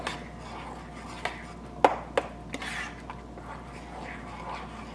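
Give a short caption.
Metal utensil clinking and scraping against a small saucepan while whisking broth into a thick flour-and-butter paste for gravy.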